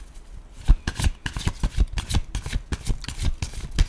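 A tarot deck being shuffled by hand: a rapid run of card snaps, about five a second, starting about a second in.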